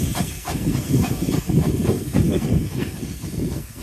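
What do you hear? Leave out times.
Small steam tank locomotive pulling away: a loud hiss of steam from its open cylinder drain cocks.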